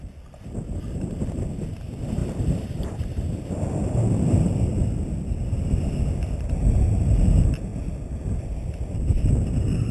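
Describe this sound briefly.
Wind buffeting a harness-mounted camera's microphone in paraglider flight, a loud, uneven low rumble.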